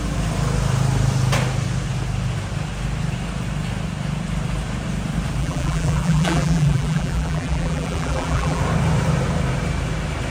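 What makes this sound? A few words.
background hum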